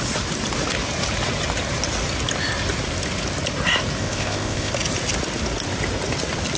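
Steady outdoor hiss with scattered small clicks and rustles as fresh leaves are folded around snails by hand and pinned with bamboo slivers.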